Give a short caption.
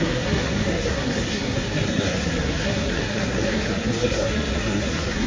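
Freight train wagons rolling past at speed: a steady, loud rumble of wheels on the rails that does not let up.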